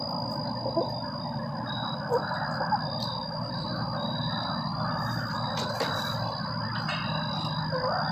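A backyard chicken flock (young Easter Egger and Speckled Sussex hens with a rooster) giving a few soft, short calls, over a steady high thin trill and a constant low hiss. A sharp click comes about five and a half seconds in.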